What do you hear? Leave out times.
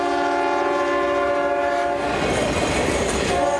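Norfolk Southern diesel locomotive's air horn sounding for a grade crossing.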